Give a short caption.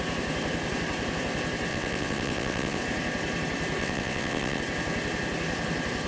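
Truck-mounted mobile rice mill running steadily as it hulls and polishes rice, a loud, even machine noise with a steady hum.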